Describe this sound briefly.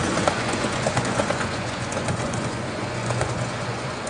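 HO-scale model train, a Roco NS 1100 electric locomotive with its coaches, rolling along the layout track with a steady rush and many irregular clicks of wheels over rail joints and points, slowly fading as it runs away.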